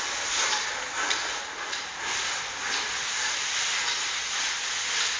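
Steady hiss of background noise, with small irregular swells and faint soft knocks.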